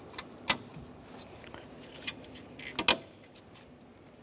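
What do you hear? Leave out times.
Scattered clicks and light rattles of a car's wiring harness, its plastic connectors and push-on retainers being handled and snapped into place in an engine bay.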